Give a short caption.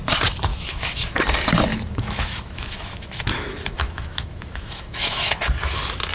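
Paper rustling and crinkling as sticker-book pages are turned and sticker sheets handled, with scattered light clicks.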